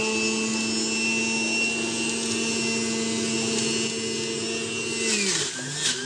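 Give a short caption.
Centrifugal juice extractor motor switched on, spinning up to a steady high whine.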